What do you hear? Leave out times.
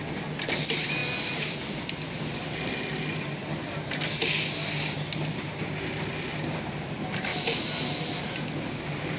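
Industrial programmable pattern sewing machine running, stitching through a clear plastic template.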